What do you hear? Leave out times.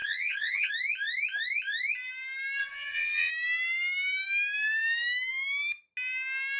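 Sonos DC multi-tone fire alarm sounder cycling through its tones as its DIP switches are changed.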